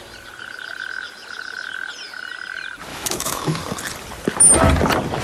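A trilling animal call repeated in short pulses for about three seconds. It then changes abruptly to rustling and knocks, with one loud thump about five seconds in.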